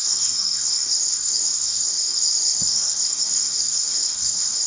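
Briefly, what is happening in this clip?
Steady, high-pitched shrill of an insect chorus from the surrounding scrub, unbroken throughout.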